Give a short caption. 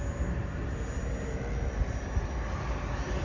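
Freewing F-14 radio-controlled electric ducted-fan jet flying overhead.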